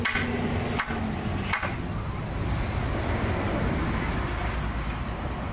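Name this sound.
hammer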